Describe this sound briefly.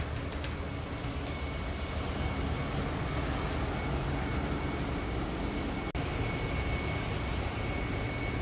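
Oxy-acetylene torch flame running steadily while heating the shaft end of an electric motor rotor, a continuous hiss over a constant low machinery rumble with a faint steady high whine.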